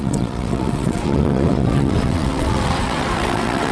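A 1980 Honda motorcycle trike's engine running as the trike rolls up and stops. It is loudest about one and a half seconds in, then settles to a steady idle.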